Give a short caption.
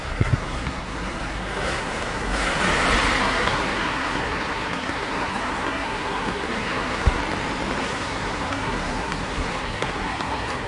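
Cars passing on a wet road.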